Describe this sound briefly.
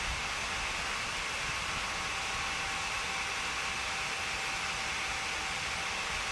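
Fairchild J44 turbojet spinning during a start attempt.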